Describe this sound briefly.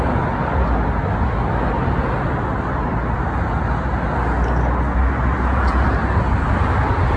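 Steady road traffic noise from cars on a busy city street.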